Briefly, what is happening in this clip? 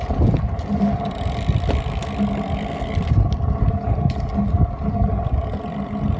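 Kick scooter and BMX bike wheels rolling over pavement: a steady rumble with a faint hum and scattered clicks.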